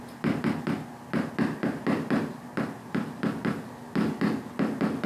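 Writing on a board: a quick, irregular run of taps and knocks, several a second, each with a short ring.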